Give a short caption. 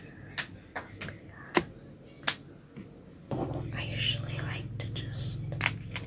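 Soft whispering voice with scattered sharp clicks and taps.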